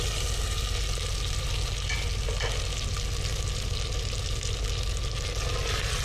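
Oily tomato-and-yogurt masala sizzling steadily in a clay pot as pieces of fried fish are slid into it, with a few faint ticks, then a wooden spoon stirring the pieces through the masala near the end.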